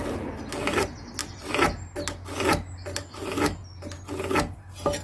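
A pencil scratching along rough-sawn timber, guided by a speed square, as a marking line is drawn: a string of short scratching strokes, about two a second.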